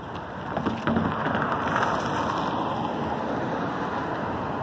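A car drives across the railroad crossing: a couple of knocks as its tyres go over the rails about a second in, then tyre and road noise that swells and slowly fades as it drives away.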